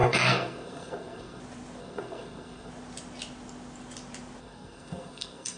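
Brass dimple lock cylinder and metal picking tools handled on a wooden table: a loud metallic clatter in the first half-second, then scattered light metal clicks and taps as the tools are set down and fitted to the lock.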